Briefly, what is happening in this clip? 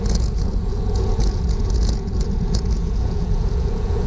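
Wind rushing over a GoPro's microphone on a bicycle at race speed: a steady, loud low rumble, with scattered light clicks.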